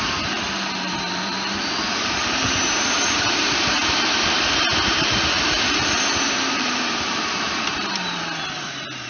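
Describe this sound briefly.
Hoover Sensotronic S3128 vacuum cleaner's motor running steadily.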